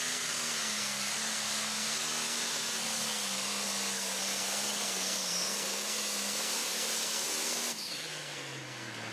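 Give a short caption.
Case IH limited pro stock pulling tractor's turbocharged diesel engine running at full throttle while hauling the sled.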